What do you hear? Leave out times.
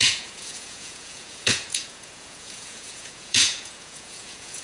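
Axe chopping upward into the fall-cut of a standing conifer trunk.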